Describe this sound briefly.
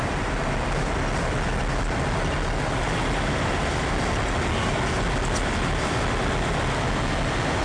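Steady low rumble of a car being driven on a highway, heard from inside the cabin: engine, tyre and wind noise with no marked changes.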